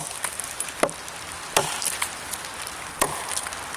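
A CRKT Ma-Chete machete with a 1075 steel blade chopping into a log with four sharp strikes at uneven intervals. The owner finds the blade lacks forward weight for chopping.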